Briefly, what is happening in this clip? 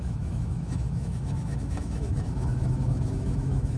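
Fine 0000-grade steel wool rubbed rapidly back and forth over a chrome exhaust tip trim, scrubbing off black carbon soot buildup.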